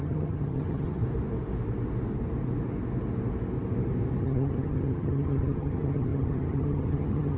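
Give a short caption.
Car being driven: a steady, low rumble of engine and road noise with little high-pitched sound.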